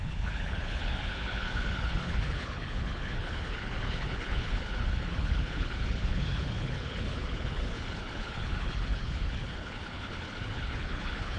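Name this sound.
freight train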